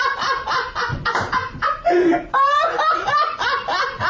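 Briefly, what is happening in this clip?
A man laughing hard in a long, high-pitched fit of quick repeated ha-ha sounds with no break.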